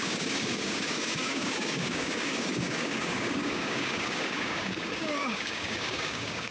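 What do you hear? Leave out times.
Two people running and wading into a lake, their legs churning up loud splashing spray.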